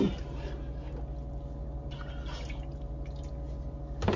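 Pot of chicken broth and dumplings simmering on the stove with faint bubbling and dripping, over a steady low hum. A single knock comes about four seconds in.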